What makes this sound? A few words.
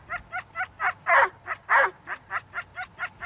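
dog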